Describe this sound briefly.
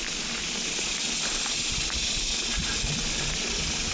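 Mountain bike rolling slowly along a dirt trail: low tyre rumble with a few light clicks and rattles, under a steady high hiss.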